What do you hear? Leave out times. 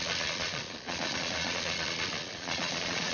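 A freight train's tank cars and covered hoppers rolling past, with a steady noise of steel wheels on the rails.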